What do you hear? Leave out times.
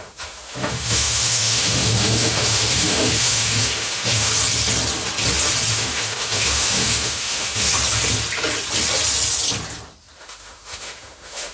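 A sharp knock.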